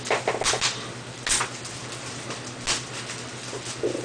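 Bubble wrap being popped between the fingers: about five sharp pops at uneven intervals, with small plastic crackles between them.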